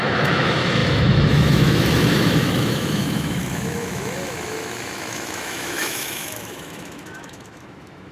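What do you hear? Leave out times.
Cordless electric fillet knife running, its reciprocating blades buzzing as they cut through a walleye.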